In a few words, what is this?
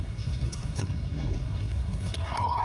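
animal call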